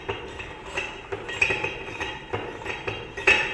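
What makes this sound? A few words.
valve bonnet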